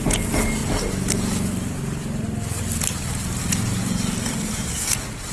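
Hand pruning shears snipping through leafy vegetable stems: a few separate sharp clicks, the loudest a little past the middle.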